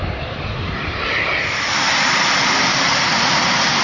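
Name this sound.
jet engine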